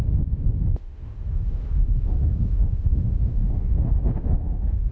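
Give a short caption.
Wind buffeting the microphone in a loud, gusting rumble.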